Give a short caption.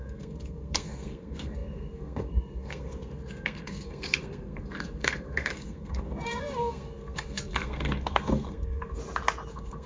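Small objects being handled at close range: scattered clicks, taps and knocks.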